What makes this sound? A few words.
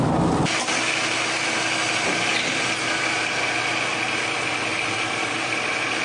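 hangar door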